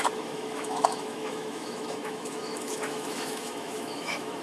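Small metal clicks and handling noises as a bolt on the oil filter cover of a Yamaha Riva 180 scooter's engine is worked loose by hand, over a steady background hum. The sharpest click comes about a third of half a second in and a smaller one just after a second.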